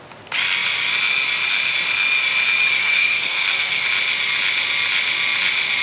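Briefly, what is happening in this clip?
InStyler rotating hair iron's electric motor spinning its heated barrel with a steady high whine.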